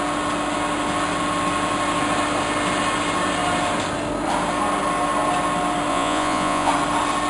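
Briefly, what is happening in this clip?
Evashred EV110E Panther industrial shredder running under load as it shreds a foam bale. It makes a steady machine drone with a constant hum and whining tones that change a few times.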